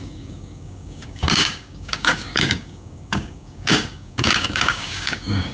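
3D-printed plastic cases being picked up, set down and shuffled on a tabletop: a string of irregular light clicks and knocks.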